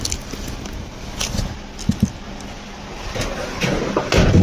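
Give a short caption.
Clothes being rummaged through in a cupboard.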